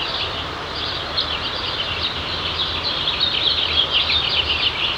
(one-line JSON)
{"title": "Early Morning Birds, Santa Fe", "latitude": "35.69", "longitude": "-105.95", "altitude": "2111", "timezone": "GMT+1"}